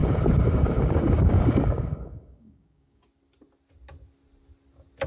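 Mercedes W168 A-Class cabin blower fan running at full speed, then switched off about one and a half seconds in and spinning down. A few sharp clicks from the fan-speed knob follow. The blower runs only on its top setting, 5, because the blower resistor has failed.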